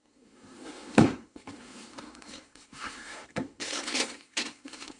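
Cardboard shoe box being opened, with one sharp knock about a second in, then tissue paper and a folded paper card rustling and crinkling under the hands.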